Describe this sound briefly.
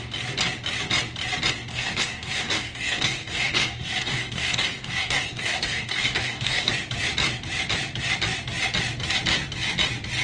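Homemade electric power hacksaw cutting through square steel tubing, its blade sawing back and forth in a steady even rhythm. The saw is driven by an electric motor through a belt and pulley reduction, set up for slower, stronger strokes, and a low motor hum runs under the sawing.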